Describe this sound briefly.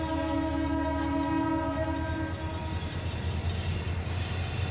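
Four blasts on the lead diesel locomotive's Nathan M3 chime horn, which is badly out of tune and in need of re-voicing. The last blast is the longest.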